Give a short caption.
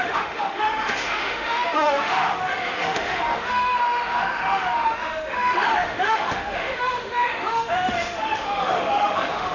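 Ringside crowd at a boxing match, many voices shouting and talking without a break, with a few dull thuds of gloved punches landing.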